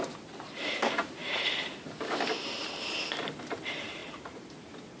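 Bloodhound puppy scrabbling at a carpeted cat tree: several bursts of scratchy rustling, with a single sharp knock about a second in.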